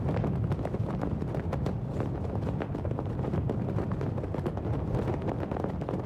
Muhlenberg College Hillel, West Chew Street, Allentown, PA, USA - Flag
Flag waving in the wind
5 December, ~08:00